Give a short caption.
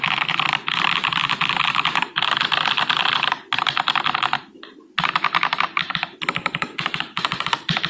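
Typing on a NextTime75 (LǎoXuē75) mechanical keyboard with MMD Panda switches and Olivia-style keycaps: a fast, steady stream of keystrokes.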